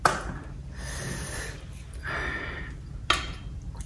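Two sharp plastic clicks about three seconds apart, as a small plastic sauce cup's hinged lid is worked open. Between them come two noisy breaths through the nose.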